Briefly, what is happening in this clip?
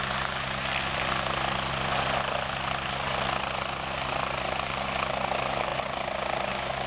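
Westland Wasp helicopter hovering low, its rotor beat and Rolls-Royce Nimbus turboshaft running steadily, with a thin high turbine whine over it.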